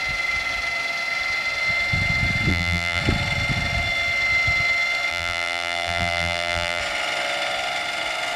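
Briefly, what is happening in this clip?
Electric motor of a motorized satellite dish mount running steadily as it swings the dish along the satellite arc.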